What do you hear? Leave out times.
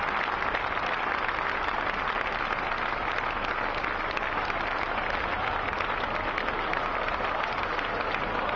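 A large crowd applauding, a long steady round of clapping at the close of a speech.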